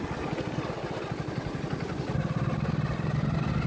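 Motorcycle engine running as the bike is ridden, growing louder about two seconds in as the rider opens the throttle.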